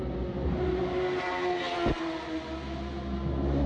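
Racing superbike engine at high revs passing by at speed about two seconds in, its pitch dropping sharply as it goes past. Another bike's engine is heard approaching near the end.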